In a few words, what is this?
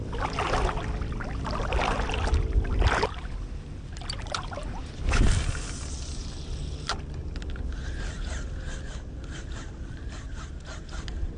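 wading water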